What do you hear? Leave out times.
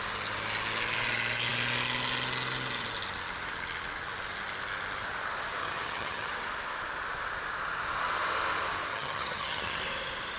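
Car horns honking over passing street traffic.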